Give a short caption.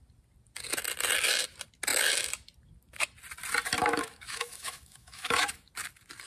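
Foam board being cut by hand to trim its edges: irregular short strokes of cutting and tearing noise.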